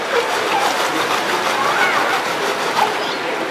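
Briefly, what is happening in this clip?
Water running steadily through a wooden gem-mining sluice, with small splashes as a sifting screen box is worked in the flume. Faint voices in the background.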